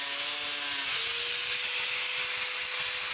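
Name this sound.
angle grinder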